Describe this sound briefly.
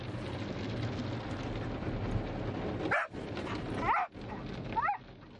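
Australian cattle dog whining and yipping inside a car, over the steady rush of an automatic car wash's water spray.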